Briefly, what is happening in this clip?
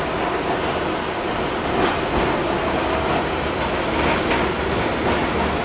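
LM-99AVN tram heard from inside the car as it runs along the track: a steady rumble of wheels on the rails, with scattered clicks and knocks from the track.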